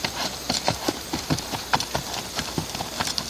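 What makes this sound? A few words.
horse hooves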